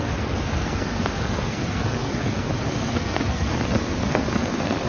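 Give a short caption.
Flooded mountain stream, swollen with muddy water, rushing past in a steady unbroken wash of noise.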